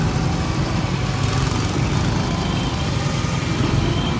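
Small go-kart engine running steadily with a low drone, heard from on board the moving kart.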